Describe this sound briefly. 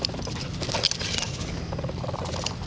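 A boxer dog's paws pattering irregularly across grass and dry ground as it runs about, with light rustling and small ticks.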